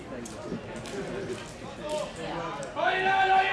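Voices talking and calling out, with one long, loud, held call beginning near the end.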